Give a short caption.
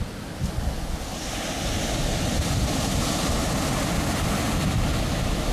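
Ocean surf breaking on a sandy beach.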